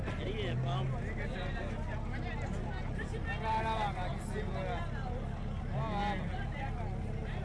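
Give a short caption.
Crowd of spectators talking and calling over one another, with a steady low hum running underneath.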